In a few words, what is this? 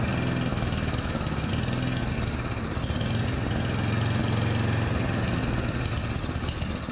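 snowblower engine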